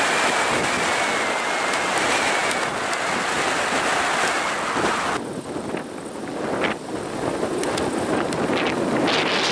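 Strong wind blowing across the microphone. For the first five seconds it sits over the running of a jet airliner's engines on the runway, with a faint high whine. After an abrupt change about five seconds in, gusting wind dominates.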